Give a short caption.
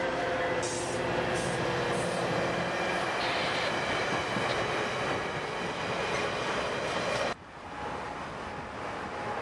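VIA Rail F40PH-2 diesel locomotive and its stainless-steel Budd passenger cars passing close by, a loud steady rumble with engine tones and rail noise.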